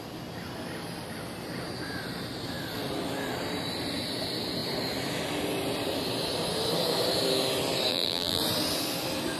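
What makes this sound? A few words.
quadcopter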